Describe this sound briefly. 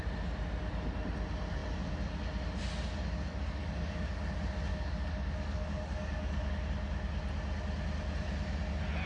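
Diesel locomotives, a CSX GE ES44DC (four-stroke V12) and a Union Pacific EMD SD70ACe (two-stroke V16), running with a deep steady drone as they pull a loaded coke hopper train slowly past, growing a little louder as they draw near. A few short high squeals come from the train.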